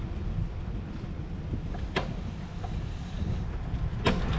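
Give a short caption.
Riding a bicycle: a steady low rumble of wind on the microphone and tyres rolling on the path.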